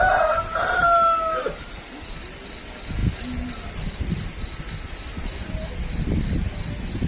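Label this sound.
rooster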